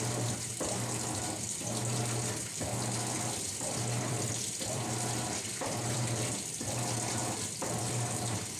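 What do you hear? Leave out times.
Maytag MVWX655DW top-load washer agitating in its deep water wash cycle.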